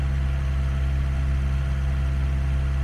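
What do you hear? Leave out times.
Engine idling steadily: a constant low hum that holds the same speed throughout.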